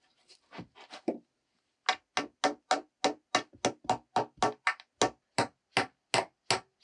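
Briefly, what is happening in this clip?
Hammer driving nails into a pine board against a log wall.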